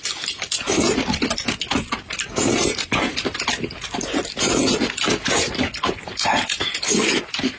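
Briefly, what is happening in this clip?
Close-up eating sounds: chewing and slurping of noodles and spooned yogurt, with irregular clicks of chopsticks on a plate and a spoon in a plastic cup.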